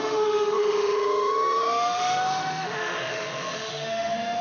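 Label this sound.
race car engine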